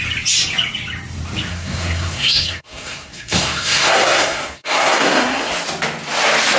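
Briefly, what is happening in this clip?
Small cage birds chirping and tweeting throughout.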